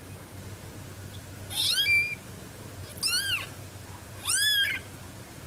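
Newborn kitten, on its first day of life, meowing three times: short, high-pitched cries, each rising and then falling in pitch, about a second apart.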